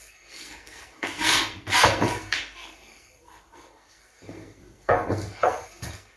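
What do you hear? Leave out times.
Blocks of kaşar cheese being worked on a wooden board.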